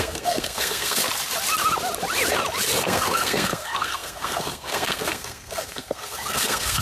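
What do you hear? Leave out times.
Axial Deadbolt AX10 RC rock crawler's electric motor and gears whining in uneven bursts as it crawls over rocks, with dry leaves rustling and crunching under its tyres.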